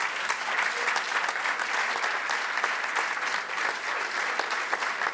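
Audience applauding: dense, steady clapping from a large crowd in a packed hall.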